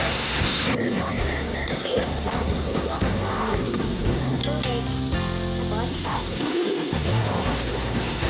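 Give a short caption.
Ground meat with onions and tomato sizzling in a frying pan as it is stirred with a silicone spatula.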